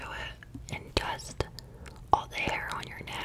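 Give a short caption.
A woman whispering close to the microphone in short phrases with brief pauses, punctuated by small sharp clicks and taps.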